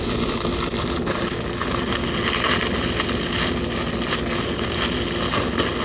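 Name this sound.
plastic bag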